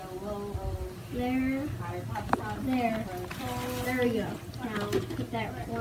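People talking, their words not clear, with one brief click about two and a half seconds in.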